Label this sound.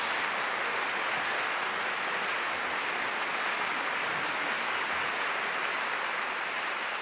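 audience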